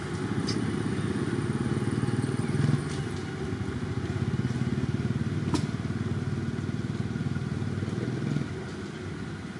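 A small engine running steadily, louder for most of the stretch and dropping off near the end, with a single sharp click a little past halfway.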